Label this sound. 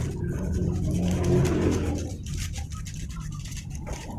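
knife cutting fruit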